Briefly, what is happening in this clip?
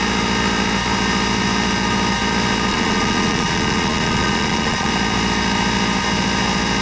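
Hitachi DK505-2 26MB stepper-motor hard drive seeking rapidly: a dense chatter of head steps over the steady whir of the spindle.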